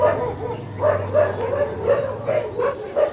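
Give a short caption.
Animal calls repeating one after another in short pitched yelps, opening with a longer call that falls in pitch.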